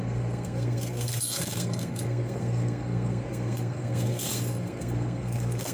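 A set of keys jangling and clinking in the hand while a small card box is opened, with a few short scrapes and rustles of card and packaging.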